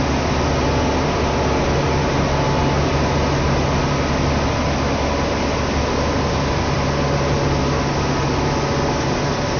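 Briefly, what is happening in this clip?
A seed-cleaning machine runs loud and steady.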